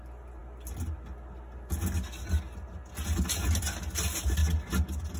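Bearded dragon's claws scrabbling on newspaper and driftwood, rustling the paper in irregular scratchy bursts from about one and a half seconds in until shortly before the end.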